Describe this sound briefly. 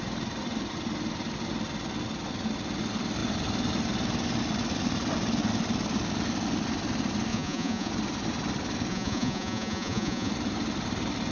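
Honda BF2 2 hp single-cylinder four-stroke outboard running steadily in a test bin of water, its propeller churning the water.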